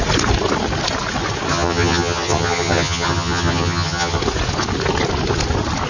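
Pot of fish soup with water spinach and chillies boiling, bubbling steadily with scattered sharp pops.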